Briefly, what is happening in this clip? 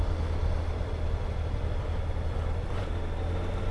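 Honda VFR1200X Crosstourer's V4 engine and exhaust running steadily while riding along a lane, with a heavy low rumble and road noise from the rear tyre.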